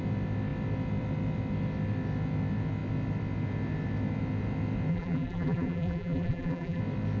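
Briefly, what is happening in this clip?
Steady drone of an Airbus A330's twin jet engines heard inside the passenger cabin. It is a constant rumble with several steady hums layered over it.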